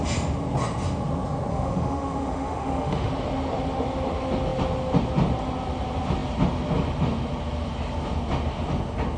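Merseyrail electric train heard from inside the carriage while running: a steady low rumble with occasional clicks of the wheels, and a higher hiss that fades out about three seconds in.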